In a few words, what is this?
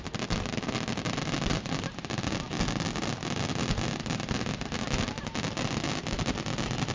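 fireworks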